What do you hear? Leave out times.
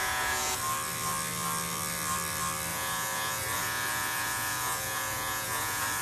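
Electric dog-grooming clippers running with a steady buzz as they shave a matted coat down close to the skin.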